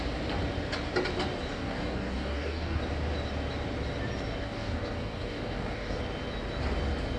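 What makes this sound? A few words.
heavy machinery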